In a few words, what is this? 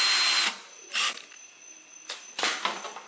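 power driver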